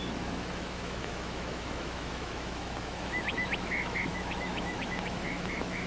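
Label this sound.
bird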